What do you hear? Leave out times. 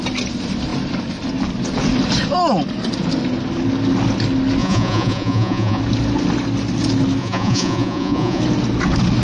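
Suzuki Jimny's four-cylinder petrol engine running steadily as the vehicle crawls over a rough, stony forest track, with a few short knocks and rattles from the body over the bumps.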